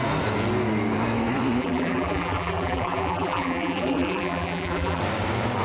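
Sidecar motocross outfits' engines racing at high revs, loud, with the engine pitch rising and falling repeatedly as the throttle is opened and closed through the jumps and corners.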